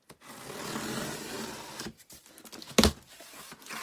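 A blade slicing along the packing tape on a cardboard box, a steady scraping cut lasting about a second and a half, then a few small clicks and one sharp knock about three seconds in, with light rustling of the cardboard after it.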